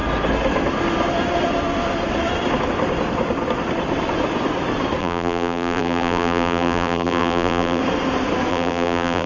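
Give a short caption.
Heavy diesel earthmoving machinery running and working.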